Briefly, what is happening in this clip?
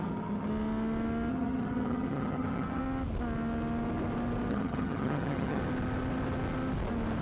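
Yamaha MT-09's three-cylinder engine, breathing through an Akrapovič titanium exhaust, pulling hard under full throttle.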